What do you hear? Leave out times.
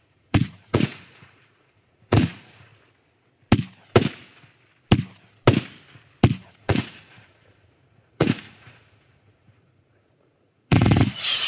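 Kimbolton Fireworks 'Blockbuster' single-ignition firework cake firing.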